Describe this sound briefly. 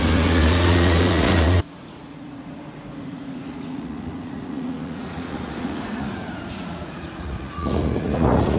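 Automated side-loader garbage trucks at work.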